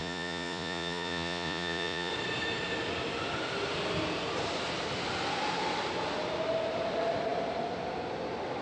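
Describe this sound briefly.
São Paulo Metro train pulling out of the platform: a steady running rumble.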